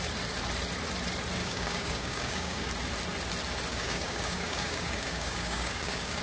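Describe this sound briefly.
Thin strips of marinated beef sirloin searing in oil in a frying pan over medium-high heat: a steady, dense sizzle, with a few light clicks along the way.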